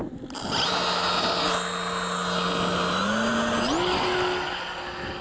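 Radio-controlled model plane's motor and propeller running for a hand launch: a steady whine that steps up in pitch twice, about three and four seconds in, then fades as the plane flies off.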